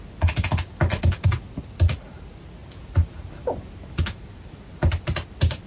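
Buttons of a Casio calculator being pressed: quiet, sharp clicks in short quick runs and single taps with pauses between, about a dozen and a half presses.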